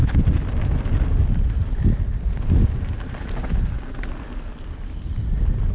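Wind buffeting a GoPro microphone on a mountain bike riding fast downhill, with the bike rattling and knocking over rough trail. A short high squeak near the end.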